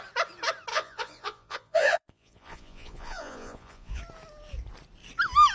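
A woman laughing in quick short bursts. After a brief pause, a puppy whimpers with thin falling whines, then gives a louder wavering whine near the end.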